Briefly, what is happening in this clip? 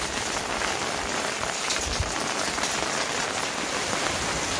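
Heavy rain falling steadily.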